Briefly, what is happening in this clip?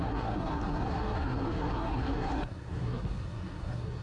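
Small 49cc scooter engine running steadily at road speed, with wind and road noise.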